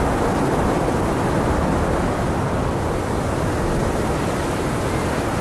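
Steady, even hiss with no distinct sounds in it, heaviest in the low and middle range.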